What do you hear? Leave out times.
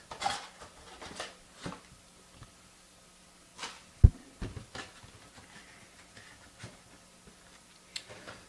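Scattered light knocks and rustles of a cardboard trading-card box being handled and moved aside.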